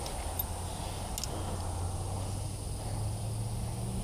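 Outdoor dusk ambience: a steady high insect chirring over a low, uneven rumble, with one faint click about one and a half seconds in.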